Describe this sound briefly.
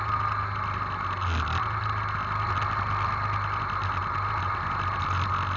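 Hyosung GD250N single-cylinder motorcycle engine running under way with a steady rush of wind and road noise.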